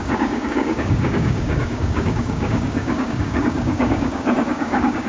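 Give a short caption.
Steam locomotive working hard, its exhaust beats coming in quick rhythmic chuffs that fade slowly as the train draws away.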